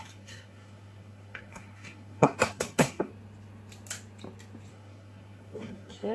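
Eggs cracked into a ceramic mug: a quick run of four sharp clinks against the mug about two and a half seconds in, then two more single clinks, over a steady low hum.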